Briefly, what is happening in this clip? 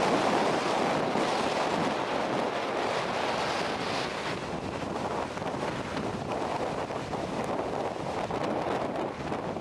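Rough storm surf breaking and rushing, with strong wind buffeting the microphone.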